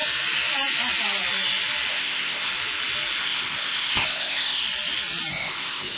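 Electric animal clippers running steadily as they shave fur around a dog's wounds, a steady hiss with a single click about three and a half seconds in.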